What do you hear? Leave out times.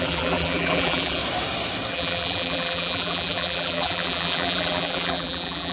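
Heavy diesel engines of a Caterpillar D5K XL crawler bulldozer and nearby crawler excavators running steadily as they work the soil.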